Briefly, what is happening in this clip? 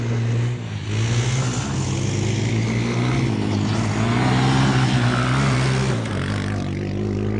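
Quad (ATV) engine running close by and revving, its pitch rising and falling several times as it accelerates and eases off.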